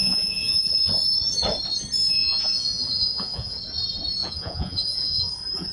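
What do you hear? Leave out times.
Suburban EMU local train's coaches running past close by as it slows.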